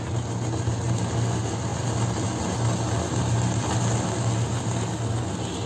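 Butter-brushed tandoori chicken leg sizzling over an open gas-burner flame, together with the burner's steady hiss, as the chicken is charred for a smoky flavour. Two brief clicks, one just after the start and one past the middle.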